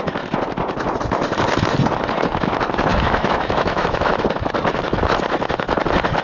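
A runner's footsteps crunching on a loose gravel road, a dense crackle of stones underfoot.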